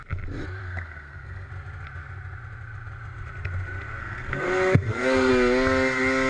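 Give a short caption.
Snowmobile engine idling low.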